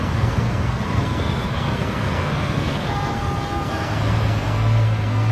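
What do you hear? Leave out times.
Multi-axle Scania coach's diesel engine pulling away and picking up speed.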